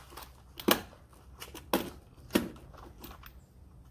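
A spline roller pressing screen spline and insect mesh into the channel of an aluminium screen frame, with three sharp clicks about a second apart.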